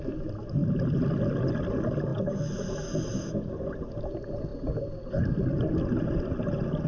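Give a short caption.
Scuba diver breathing through a regulator underwater.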